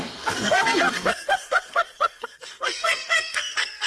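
Laughter in a quick run of short ha-ha syllables, about five a second, rising higher in pitch about two and a half seconds in.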